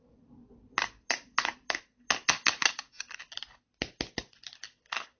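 Small hard plastic toy dishes clicking and clacking as they are handled and set down. It is an irregular run of sharp clicks, some in quick clusters, starting about a second in.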